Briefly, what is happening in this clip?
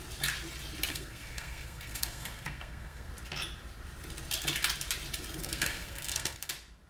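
Light clicks and scrapes of a steel straightedge being set down, pressed and slid over taped veneer sheets on a cutting mat, over a low steady hum.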